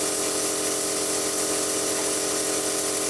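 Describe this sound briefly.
Small airbrush compressor running with a steady, unchanging hum made of several tones.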